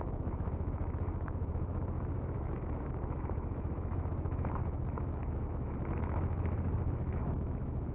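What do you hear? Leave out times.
Tekna TR 60 wheeled brush cutter's four-stroke petrol engine running steadily with its nylon string head working, the sound sitting low with a few faint ticks.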